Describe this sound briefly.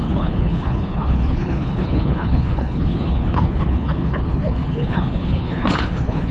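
Steady wind and road rumble from a bicycle ride, picked up by a camera riding in the bike's basket.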